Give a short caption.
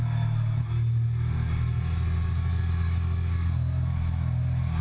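Triumph Speed Triple 1050's three-cylinder engine heard onboard at track speed, its pitch sliding down over long stretches with a few short rises as the bike slows from the straight into a corner, over steady wind rush.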